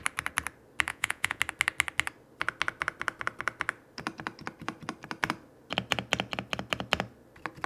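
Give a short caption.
Fast, continuous typing on a Dareu EK75 Pro mechanical keyboard with linear switches and well-tuned stabilizers, giving a creamy, thocky keystroke sound.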